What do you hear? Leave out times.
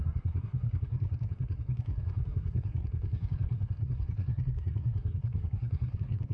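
Vehicle engine idling steadily with a deep, even rumble, and faint higher engine sounds from the distance now and then.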